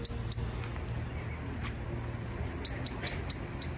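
A common blackbird giving its sharp, repeated 'chink' call notes, the evening roosting call, at about four a second: three notes near the start, then a run of five near the end. A steady low hum lies underneath.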